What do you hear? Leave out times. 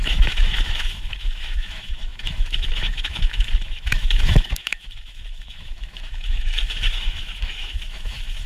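Commencal Meta HT hardtail mountain bike ridden fast down a wet, muddy trail: a steady rumble of tyres on the dirt and wind on the microphone, with rattles and sharp knocks from the hardtail frame over bumps.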